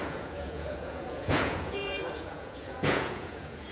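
Heavy thuds, one about every one and a half seconds, each fading away slowly, over faint voices.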